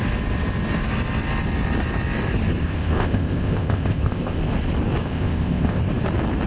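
Wind rushing over the microphone while riding a Kawasaki Ninja 400 on its stock exhaust, with the parallel-twin engine's quiet note faint underneath.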